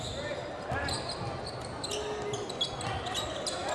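Basketball game sounds in a gym: a basketball bouncing on the hardwood floor, sneakers squeaking in short high-pitched chirps, and a murmur of crowd voices.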